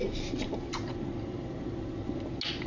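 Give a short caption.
Beer being sipped and swallowed from a glass.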